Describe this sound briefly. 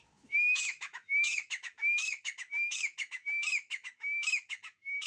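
Grey francolin calling.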